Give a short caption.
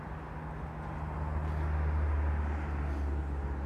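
Roadside traffic noise.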